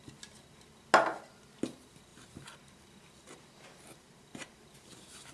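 Metal spoon stirring flour into batter in a plastic bowl: soft scraping with a few knocks of the spoon or cup against the bowl, the loudest about a second in.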